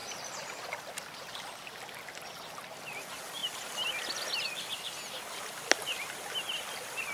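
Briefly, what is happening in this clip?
Steady trickle of running water, with short high chirps in scattered clusters and a few single sharp clicks.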